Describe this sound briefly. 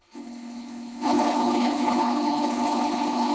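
Steam whistle sounding a chord of several steady tones: four long blasts with short toots between them, and a softer steam hiss in the gaps between blasts.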